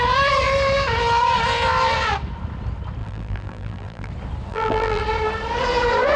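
Asian elephants trumpeting in play: two long, high trumpet calls of about two and a half seconds each, the second starting about four and a half seconds in.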